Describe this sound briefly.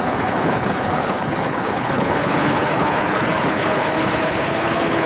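Parrot Disco fixed-wing drone's electric motor and pusher propeller in flight.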